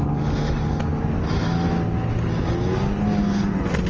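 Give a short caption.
Ski-Doo snowmobile engine at high revs as the sled ploughs through deep powder snow.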